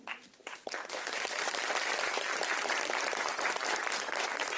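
Audience applauding: a few first claps, then dense applause that swells about a second in and holds steady.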